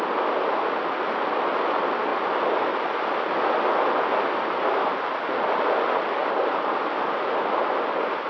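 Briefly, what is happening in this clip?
Steady rush of airflow and propeller noise from an FPV drone in flight, picked up by its onboard camera microphone, with a faint steady motor tone underneath.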